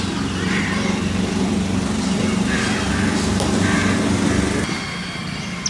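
A motor vehicle's engine running close by, a steady low hum that fades about five seconds in. About three and a half seconds in, a single sharp knock of a cricket bat striking the ball.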